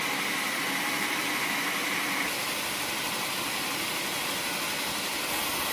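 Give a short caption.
Band saw mill running with its blade cutting lengthwise along a squared teak beam: a steady, even noise of blade and machine.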